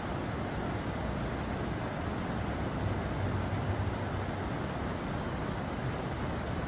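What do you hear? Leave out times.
Muddy, rain-swollen stream pouring over a low stepped weir into churning whitewater: a loud, steady rush of water.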